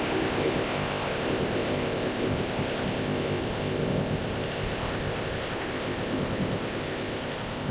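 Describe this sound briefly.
Waterfall and fast river rapids rushing in a steady wash of white-water noise, with wind buffeting the microphone.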